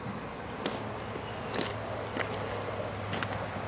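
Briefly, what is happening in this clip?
Footsteps in wading boots on creek-bed cobbles and gravel.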